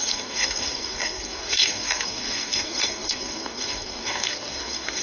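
A steady high-pitched drone of insects, with scattered light clicks of spoons and forks on plates, the sharpest about one and a half seconds in.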